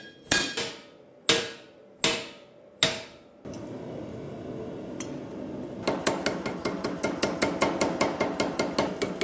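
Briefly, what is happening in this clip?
Hammer blows on a red-hot EN9 steel axe head on an anvil.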